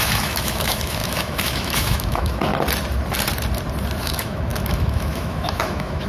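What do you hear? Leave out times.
Plastic courier mailer bag being torn open and crumpled by hand: a continuous run of crinkles and crackles with a few sharper, louder rips, over a low steady hum.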